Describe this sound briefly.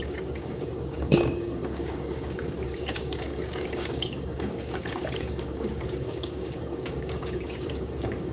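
Hands squeezing and kneading wet grated coconut in a basin of water to press out coconut milk: wet squelching.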